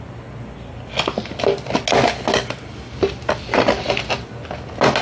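Handling noise of a hard plastic iPhone 5c box and the phone: irregular clicks, taps and light scrapes of plastic being picked up, moved and set down, starting about half a second in.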